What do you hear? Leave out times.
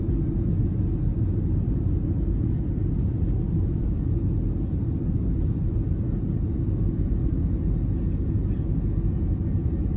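Airbus A321 jet engines heard from inside the passenger cabin during taxi: a steady, loud rumble.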